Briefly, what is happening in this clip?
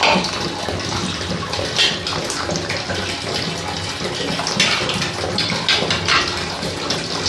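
Water pouring steadily out of an electric water heater's open drain passage and splashing below, with irregular louder splatters. The tank is draining freely now that the opened inlet safety valve lets air in and breaks the vacuum that held the water back.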